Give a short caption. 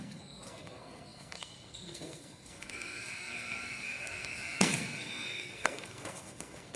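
Wrestlers grappling on a gym wrestling mat.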